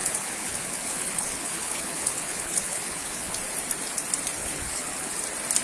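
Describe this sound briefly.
Heavy rain falling steadily.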